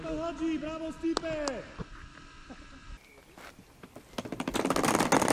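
Shouts of football players on a training pitch with a few sharp knocks. Then, from about four seconds in, a dense rattling clatter of a wheeled suitcase rolling over paving stones.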